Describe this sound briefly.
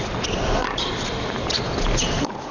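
Tennis rally on a hard court: a ball struck back and forth with rackets and bouncing, heard as a string of sharp pops.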